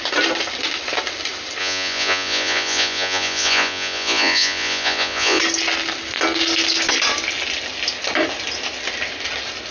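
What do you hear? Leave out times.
Turmeric-coated fish pieces sizzling as they shallow-fry in hot oil in an iron kadai.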